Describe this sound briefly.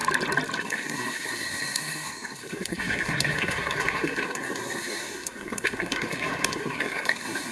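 Scuba diver breathing through a regulator underwater.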